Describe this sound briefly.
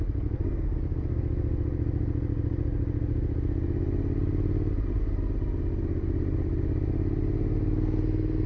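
Suzuki Gladius 400's V-twin engine running under the rider at low road speed. Its note climbs gradually and drops back several times as the throttle is eased on and off.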